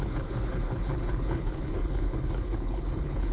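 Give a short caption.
A Lego train's small electric motor and wheels running steadily along plastic track, heard close up from a camera riding on the train: a continuous whirring, rattling hum.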